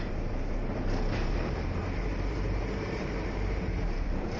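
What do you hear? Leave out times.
River boat's engine running steadily underway, a dense low drone with the rush of water and wind.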